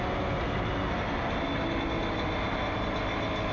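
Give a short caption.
Dirt bike engine running while riding.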